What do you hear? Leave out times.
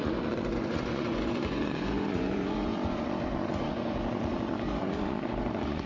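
Motorcycle engine held at high revs.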